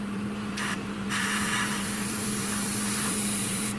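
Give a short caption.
Airbrush spraying paint in short bursts of hiss.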